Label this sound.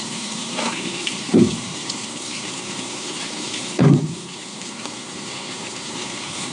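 boat hatch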